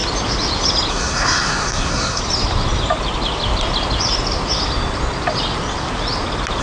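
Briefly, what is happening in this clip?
Goldfinches twittering at a seed feeder: a steady stream of quick, high chirps.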